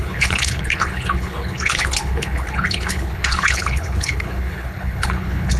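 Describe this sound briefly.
Hands washing raw beef pizzle in a metal basin of water: irregular small splashes and drips as the pieces are rubbed and moved about.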